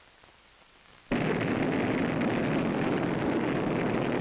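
Rocket launch: quiet at first, then about a second and a half in the rocket motor's exhaust noise starts suddenly and runs on loud and steady as the rocket lifts off.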